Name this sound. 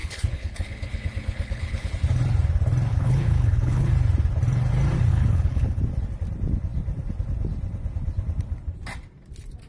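motorcycle engine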